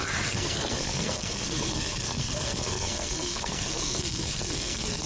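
Malpua batter deep-frying in hot oil in a black wok: a steady bubbling sizzle.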